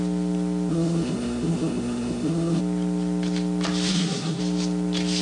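Steady electrical mains hum made of several even tones. Faint paper rustles about three and a half seconds in as a glued sheet is smoothed down by hand.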